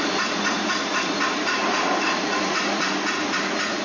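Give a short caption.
TIG welding on thin titanium exhaust tube segments: a steady drone and hiss from the welding setup.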